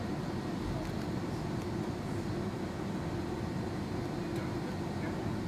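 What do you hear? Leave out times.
Steady cabin noise of a Boeing 757-200 taxiing, heard from a seat over the wing: its Rolls-Royce RB211 turbofans running at low taxi thrust as an even rumble and hum.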